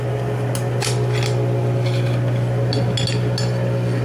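Light metal clicks and clinks of a stovepipe damper being taken apart by hand, a few single clicks in the first second and a half and a quick cluster of them about three seconds in, over a faint steady hum.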